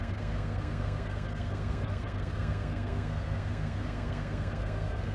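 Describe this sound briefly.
Bathroom exhaust fan running steadily: a constant low motor hum under an even rush of air.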